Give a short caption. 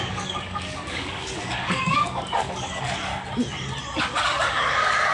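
Chickens clucking.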